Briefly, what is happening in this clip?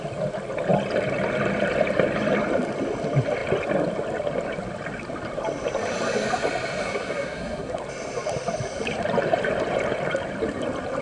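Scuba breathing underwater.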